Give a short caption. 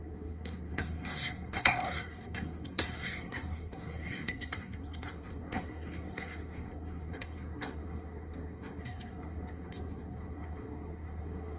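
Metal fork and spoon clinking and scraping on a ceramic plate while twirling and eating spaghetti: scattered light taps.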